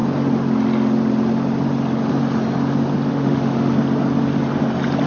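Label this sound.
jet ski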